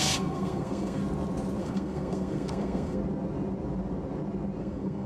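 A steady low rumbling roar of workshop equipment, with a short hiss just after the start.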